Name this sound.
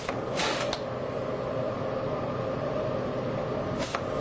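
pneumatic tool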